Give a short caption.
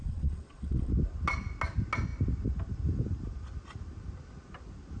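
Sharp metallic clinks of a utensil striking a metal cooking pot or pan.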